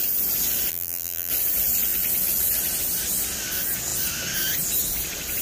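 Outdoor ambience: steady high-pitched insect chirring over a low rumble of wind.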